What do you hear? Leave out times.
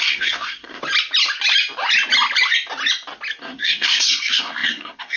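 Quaker parrots (monk parakeets) chattering and squawking.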